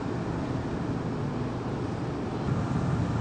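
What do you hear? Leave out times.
Steady running noise of kitchen machinery.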